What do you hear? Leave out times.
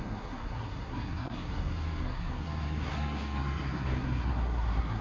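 Cars passing on the road.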